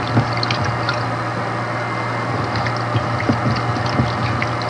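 Gloved hands washing raw chicken pieces in a bowl of water: faint small splashes, sloshes and squelches.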